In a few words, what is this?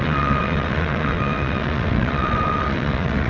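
backup alarm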